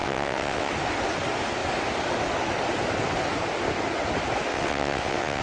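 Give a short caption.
Flood-swollen river rushing past the bank: a steady rush of fast-flowing water.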